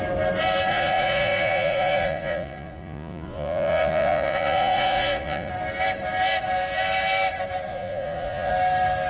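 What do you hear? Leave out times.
Steam locomotive's chime whistle sounding several notes at once in two long blasts.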